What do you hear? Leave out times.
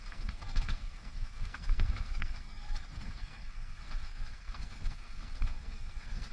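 Mountain bike riding fast downhill on a dirt trail: tyres running over dirt and dry leaves, the bike rattling and knocking over bumps, and wind rumbling on the microphone.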